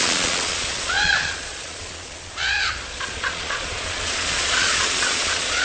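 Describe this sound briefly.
Common raven calling: a run of hoarse, arched calls.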